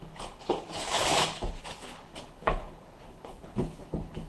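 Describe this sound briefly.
Clear plastic bag crinkling and rustling as a cardboard product box is pulled out of it, with a few sharp knocks from the box being handled and turned over.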